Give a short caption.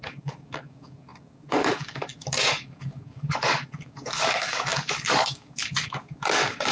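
Plastic wrapper crinkling and tearing and a small cardboard box being handled as a pack of trading cards is opened by hand. The sound comes in irregular rustling bursts.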